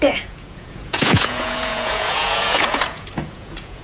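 Instant camera taking a picture: a sharp shutter click, then its motor whirring steadily for about a second and a half as it ejects the print, ending with a click.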